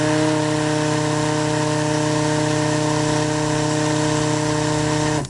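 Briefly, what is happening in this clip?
A 200-watt immersion (stick) blender runs in raw soap batter, emulsifying the oils and lye toward trace.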